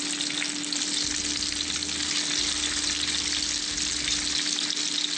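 Slices of scrapple shallow-frying in oil in a pan: a steady sizzle with scattered small crackles.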